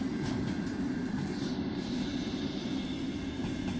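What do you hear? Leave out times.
Empty freight-train flat wagons rolling past close by: a loud, steady rumble with wheels clicking over the rail joints.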